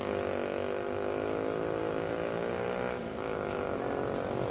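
An engine running, its pitch slowly climbing and falling, with a short break just after the start and another about three seconds in.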